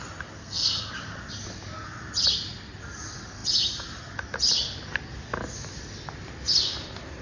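Birds chirping, short high calls repeating every second or so, over a low steady background hum.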